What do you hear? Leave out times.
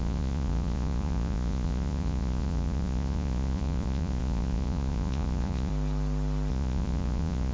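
Steady low electrical mains hum with a stack of overtones, with a few faint clicks and ticks over it.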